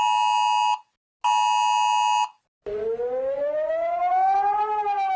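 iPhone emergency alert tone: the steady two-tone attention signal sounds in two blasts of about a second each. After a short silence, about two and a half seconds in, Singapore's civil defence warning siren starts a slow wail, its pitch rising for about two seconds and then falling.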